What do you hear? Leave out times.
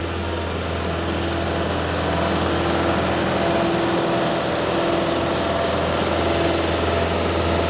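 Cook's AC36 hydraulic portable bandsaw mill running steadily as its band blade cuts through a log on the forward pass.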